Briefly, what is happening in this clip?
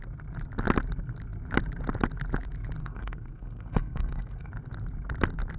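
Bicycle riding over a dirt forest trail: a steady low rumble of tyres and frame vibration.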